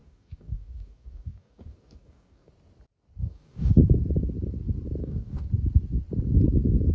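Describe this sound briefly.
Wind buffeting the microphone.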